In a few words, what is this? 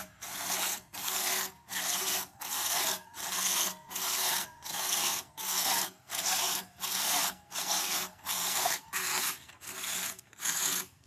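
hand saw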